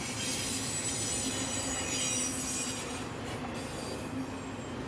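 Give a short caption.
Double-stack intermodal freight cars rolling past: a steady rumble and clatter of steel wheels on rail.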